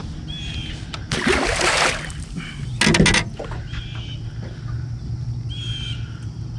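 Short bird calls repeating every couple of seconds over a steady low hum, with a rush of noise about a second in and a brief, loud rattling knock about a second later.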